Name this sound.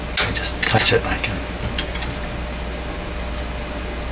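rotary switch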